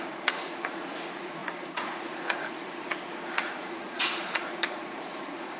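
Chalk writing on a blackboard: faint, irregular sharp taps and short scratches, with a longer scratch about four seconds in.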